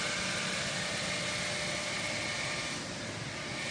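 Eldorado gun drilling machine running, its electric motors giving a steady mechanical hum with a few constant whining tones.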